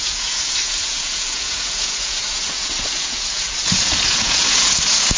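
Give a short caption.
Pieces of walleye frying in hot oil in a pan: a steady sizzle.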